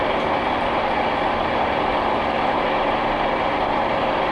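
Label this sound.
milling machine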